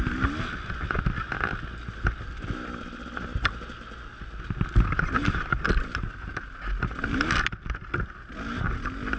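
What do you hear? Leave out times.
Off-road dirt bike engine ridden along a twisting trail.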